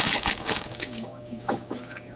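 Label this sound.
card pack wrapper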